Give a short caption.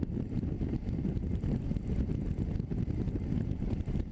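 Motorcycle riding at a steady speed, its engine running under a steady rumble of wind on the microphone of the bike-mounted camera.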